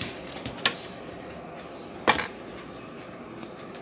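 Small clicks and taps of wires and parts being handled inside an opened plastic speaker housing, with one louder sharp click a little over two seconds in.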